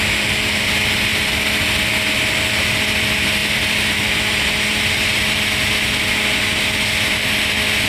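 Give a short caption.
TIG welding arc at 130 amps on carbon steel pipe during the hot pass: a steady, even hiss with a faint steady hum beneath it.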